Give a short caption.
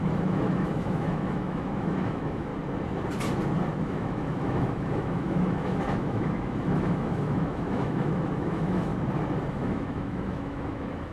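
Running noise inside a JR East E231-0 series electric commuter train car: a steady rumble of wheels on rail with a steady electric hum.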